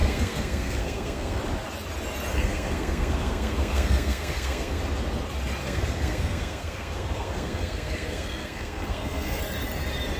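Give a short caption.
Freight cars (autoracks, covered hoppers and tank cars) rolling past close by: a steady rumble of steel wheels on the rails, with a faint high wheel squeal.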